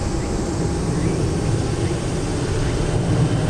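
Airbus A320-200 airliner's jet engines giving a steady low rumble as it climbs away after takeoff.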